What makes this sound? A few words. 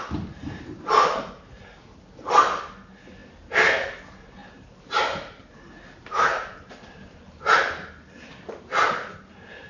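breathing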